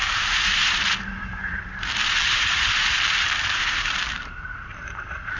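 Loud rushing of air over the camera microphone in flight under a tandem paraglider's banked wing, with a low rumble of buffeting. It eases off briefly twice, about one and a half seconds in and again about four and a half seconds in.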